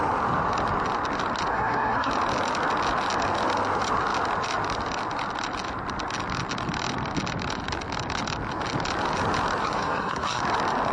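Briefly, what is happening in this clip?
Continuous rushing road-vehicle noise that swells and fades several times, as of vehicles passing.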